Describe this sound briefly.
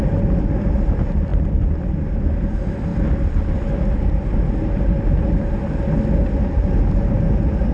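Steady wind and road noise from an action camera mounted low on a moving road bicycle, its tyres rolling on wet asphalt, with a constant hum running underneath.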